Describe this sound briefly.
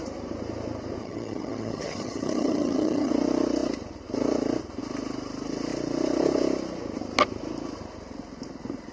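Off-road dirt bike engine running while riding a trail, the engine note swelling and dropping repeatedly with bursts of throttle.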